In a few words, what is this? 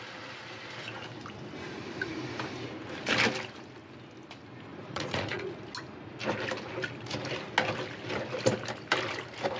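water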